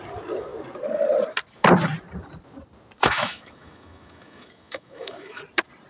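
Skateboard clacking on asphalt: two sharp, loud board impacts about a second and a half apart, then a few lighter clicks as the board rolls on.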